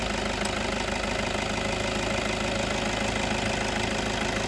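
Toyota Innova engine idling steadily, with the air conditioning and headlights switched on as an electrical load on the alternator during a charging-system check. The alternator clutch pulley has just been replaced.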